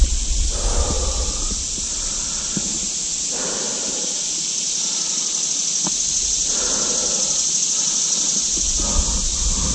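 Mountain bike rolling along a dirt singletrack, squealing briefly several times, most likely from its brakes, over a steady high hiss.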